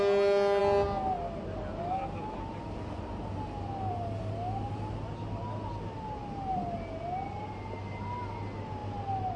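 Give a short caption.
A long, steady, loud blast at one pitch sounds over a rush of water as the ship slides into the sea.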